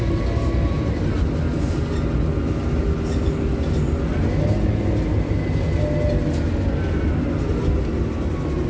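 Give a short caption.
Scania K280UB city bus heard from inside the cabin while under way: its rear-mounted diesel engine and drivetrain running with a steady low rumble, overlaid by faint whining tones that fall and rise in pitch a few times as the bus slows and picks up speed.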